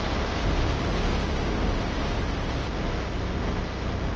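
A steady rushing noise with a deep rumble underneath it, starting to fade near the end.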